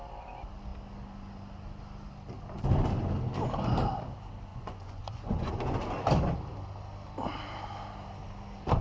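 Plastic sit-on-top kayak being dragged and shifted on a concrete driveway: bursts of scraping and a few sharp knocks, over a steady low hum that begins about half a second in.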